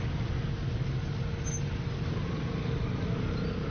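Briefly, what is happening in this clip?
Road traffic heard from a motor scooter riding in dense city traffic: engines of the scooter, buses and motorbikes close around it, with a steady hum under the noise.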